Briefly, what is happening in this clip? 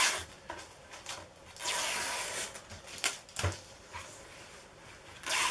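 Light polyester peel ply being ripped off a cured carbon-fibre composite tube: three short tearing rips.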